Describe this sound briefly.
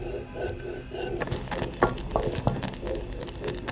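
Melted butter and corn starch sizzling in a small saucepan as they are stirred, a steady hiss broken off briefly.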